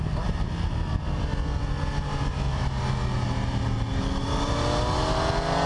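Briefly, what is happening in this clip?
Triumph Street Triple 765 RS's three-cylinder engine accelerating hard through the gears.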